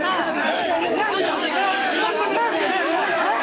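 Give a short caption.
A crowd of men talking and shouting over one another in a heated argument, many voices at once at a steady loud level.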